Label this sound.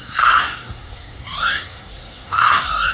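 monkey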